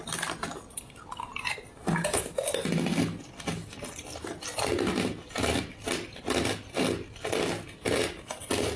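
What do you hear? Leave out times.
A person biting and chewing hard white ice.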